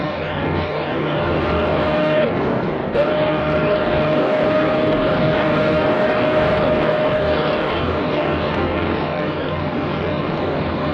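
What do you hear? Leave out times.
Small electric RC plane motor and propeller whining steadily in flight, with airflow rushing over the onboard microphone.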